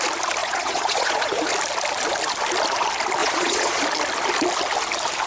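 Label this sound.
river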